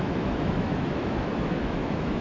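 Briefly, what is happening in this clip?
Small surf breaking and washing up a sandy beach in a steady rush of noise, with wind rumbling on the microphone.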